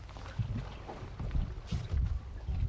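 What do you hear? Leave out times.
Steady low rumble of wind and river water around an anchored fishing boat.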